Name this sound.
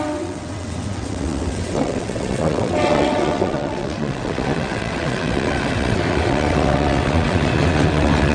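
freight train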